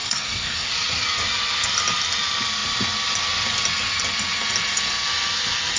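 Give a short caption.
K'nex ball machine running: the plastic lifts' motors and gears whir steadily while plastic balls click and clatter along the tracks.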